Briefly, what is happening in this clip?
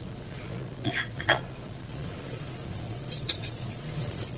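Bouillon cubes being unwrapped and added to a pot of seasoned meat: faint, scattered small clicks and rustles, with a low steady hum underneath.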